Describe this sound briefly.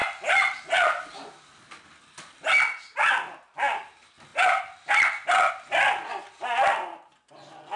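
Border Collie puppy barking.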